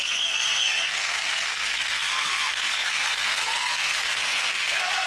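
Studio audience applauding. In the first second a high note wavers about four times a second and then fades.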